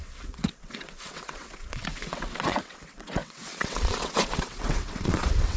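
Irregular crinkling and crunching of gear being pulled out of a fabric backpack, with boots crunching on crusty snow as the person shifts and stands up.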